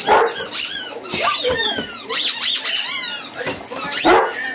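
Squeaky rubber chicken toy squeaking over and over in quick, rising and falling squeaks, with a dog vocalising in among them.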